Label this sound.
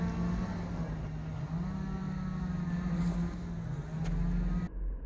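vehicle engine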